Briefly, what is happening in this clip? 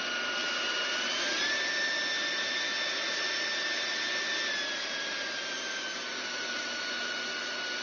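Toro PowerJet F700 corded electric leaf blower running with a high steady whine.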